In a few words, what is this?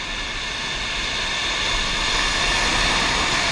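rapids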